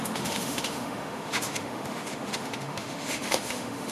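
A handful of soft clicks and rustles from paper and cardboard packaging being handled, spaced irregularly over quiet room tone, the clearest about three and a half seconds in.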